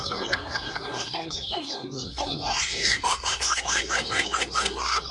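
A flock of young chickens peeping without pause: many quick, high chirps, each falling in pitch, overlapping one another.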